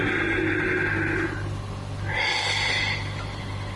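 A man's faint, slow breath in through the nose, then about two seconds in a shorter breath out, paced as in a slow breathing exercise.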